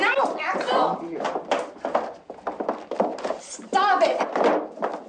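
A man and a woman shouting and screaming without words as they struggle, with thuds from the scuffle.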